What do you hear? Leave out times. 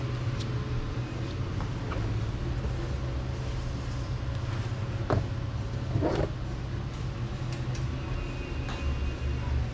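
A car engine running at speed on a race track, with a steady low drone whose pitch steps now and then, over road and wind noise.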